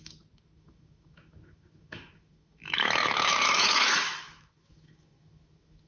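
Orange liquid squeezed out through the snipped tip of a balloon into slime, sputtering and squelching loudly for about a second and a half, preceded by a small scissors snip.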